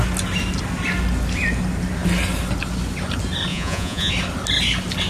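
Birds chirping: short scattered calls and quick rising chirps, then a fast run of repeated high chirps over the last couple of seconds, over a low steady hum.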